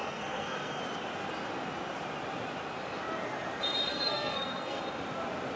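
Pitch-side ambience of a football match played without a crowd: a steady, even rush of background noise. From about three and a half seconds in, a thin, high steady tone sounds over it.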